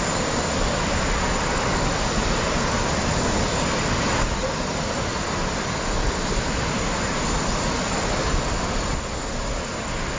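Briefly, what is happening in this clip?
Steady rushing noise of wind and the river rapids in the gorge below.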